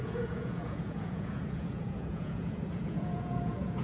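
Indoor ice rink during a hockey game: a steady low rumble, with a few brief, faint, distant shouts from players.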